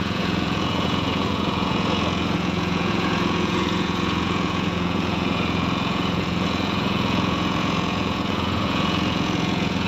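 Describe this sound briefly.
Small engine running steadily, driving a net-hauling machine as a gill net is pulled aboard.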